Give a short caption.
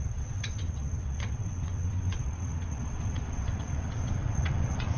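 Steady high-pitched chorus of crickets over a low, steady rumble, with a few scattered clicks from a hand tool working on steel conduit clamped in a vise.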